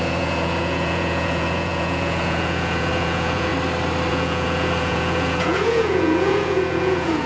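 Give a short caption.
Drill rig's engine and hydraulic drive running steadily.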